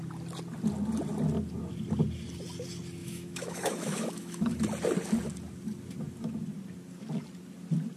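Steady low hum on a bass boat, with irregular splashing and knocks strongest in the middle, as a hooked bass is fought to the side of the boat.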